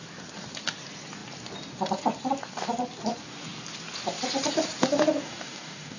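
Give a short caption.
Backyard chickens clucking and ducks quacking in short, scattered bouts as the flock feeds, with a few short clicks between calls.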